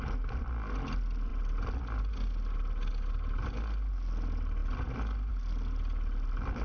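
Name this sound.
kart engine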